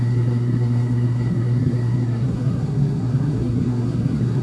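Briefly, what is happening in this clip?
Cabin noise of an ATR 72-600 turboprop at takeoff power: its Pratt & Whitney PW127M engines and six-blade propellers make a loud, steady low drone through the takeoff roll, liftoff and climb-out.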